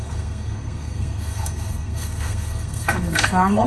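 A knife cutting through a lemon on a plastic cutting board, heard as a few faint short strokes over a steady low hum. Near the end, a brief voice sound with a rising pitch is louder than the cutting.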